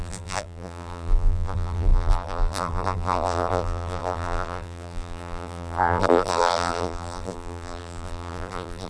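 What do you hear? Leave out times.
Water splashing and sloshing as a caught pike is handled at the surface beside a float tube, in several louder bursts. Wind rumbles on the microphone throughout.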